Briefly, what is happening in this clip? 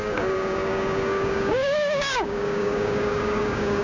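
Sport motorcycle engine running steadily while riding, with wind noise.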